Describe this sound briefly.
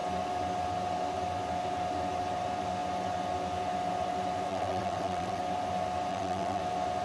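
Jiccoda L1 10-watt diode laser engraver running while it works: the laser head's cooling fan and the air-assist blowing give a steady whir with one constant high hum over a rush of air, unchanging throughout.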